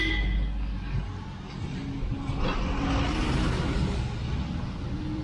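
Mahindra Scorpio SUV driving, with engine and road noise heard from inside the cabin as a steady low rumble. A short high tone sounds right at the start, and there is a brief knock about two and a half seconds in.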